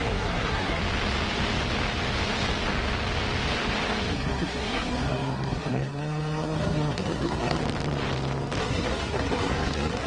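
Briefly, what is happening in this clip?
Model aircraft's motor and propeller running steadily at high power, heard close up with wind rushing over the microphone.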